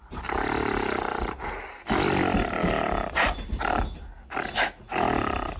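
Loud, animal-like roaring and growling in several long bouts that cut off abruptly, followed near the end by a single heavy low thump.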